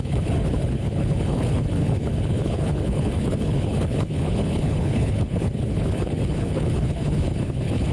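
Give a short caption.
Honda GoldWing 1500's flat-six engine pulling through the gears.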